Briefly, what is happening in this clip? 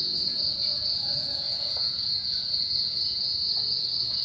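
Steady high-pitched insect trill.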